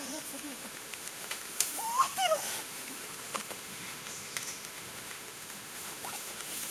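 Light clicks and rustles of a fishing net being handled, with a short two-part animal call about one and a half seconds in that glides up and then down in pitch.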